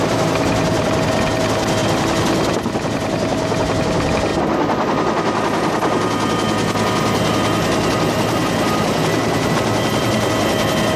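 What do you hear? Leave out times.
Huey-type helicopter running: a steady fast beat of rotor blade slap over a constant turbine whine. The sound shifts abruptly a few times.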